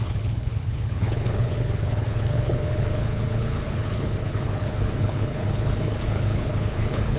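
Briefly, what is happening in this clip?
Side-by-side off-road vehicle's engine running steadily under way on a dirt road, heard up close from the vehicle itself as a loud, even low drone.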